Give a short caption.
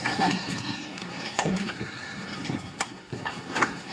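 Wooden spoon stirring thick tomato stew with chicken in a pot: irregular wet squelching and slopping, with louder sharp knocks of the spoon now and then.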